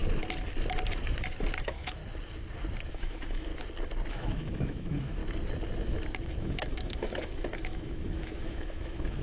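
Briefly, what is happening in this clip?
Mountain bike ridden over a rough sandy dirt trail: a continuous rumble of the tyres on sand and dirt with many sharp rattles and clicks from the bike over bumps.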